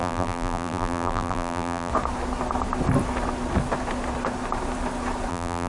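A car driving slowly over a rutted dirt track, heard from inside the cabin. There is a steady low engine hum, with scattered clicks and knocks as the car jolts over bumps, and one heavier thump about three seconds in.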